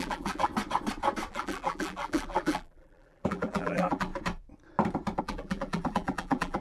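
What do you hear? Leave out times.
Small hand plane cutting along a wooden edge in three strokes.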